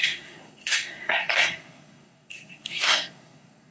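Short crackles as a small plastic capsule mask pot is handled and opened, then a sharp sniff near the end as the cream is smelled.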